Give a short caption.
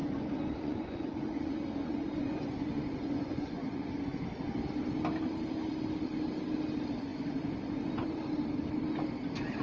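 Diesel engines of a JCB 4DX backhoe loader and a Sonalika DI-47 RX tractor running steadily side by side while the backhoe digs and loads mud into the tractor's trailer.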